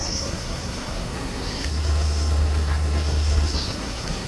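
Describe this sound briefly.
Forest ambience: an insect drones steadily at a high pitch while birds give several short chirps.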